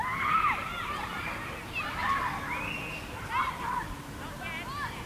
Soundscapes > Urban
Sounds from a busy playground/park whilst walking the dog.